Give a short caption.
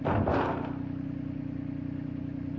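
An engine idling steadily, with four loud clattering bangs of corrugated metal roofing sheets being pulled up and moved.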